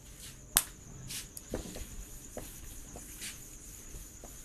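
A cloth duster wiping a whiteboard: a sharp click about a second in, then soft taps and a brief brushing swish. Crickets chirr steadily underneath.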